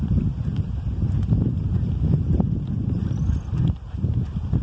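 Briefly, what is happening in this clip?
Wind buffeting the microphone: a fluctuating low rumble.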